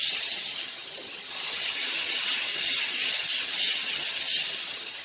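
Wheat-flour dosa batter sizzling on a hot pan as it is ladled on, a steady hiss.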